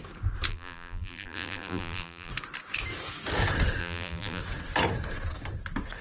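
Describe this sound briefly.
Hand tools and wires being handled: an irregular run of small clicks and rattles, with a faint steady high whine in the background.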